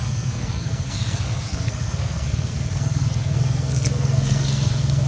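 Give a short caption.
Steady low engine-like hum of a motor running, with a few faint, short high sounds over it.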